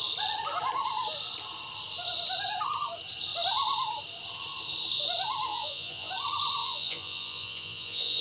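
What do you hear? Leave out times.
Outdoor nature ambience.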